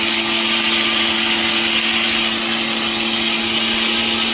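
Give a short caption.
Electric motor of a cleaning machine running at a steady pitch under a loud hiss.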